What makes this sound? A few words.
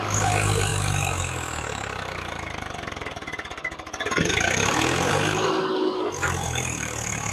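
tractor engine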